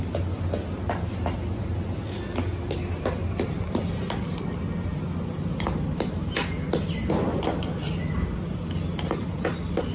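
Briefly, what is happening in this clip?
Knife cutting a steamed green gram (moong dal) cake into pieces in a stainless steel plate.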